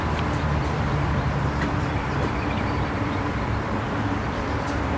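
Steady low outdoor background rumble, with a few faint, short high chirps.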